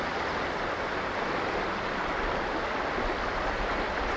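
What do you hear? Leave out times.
Flowing river water rushing steadily, from a tributary meeting the Ishikari River.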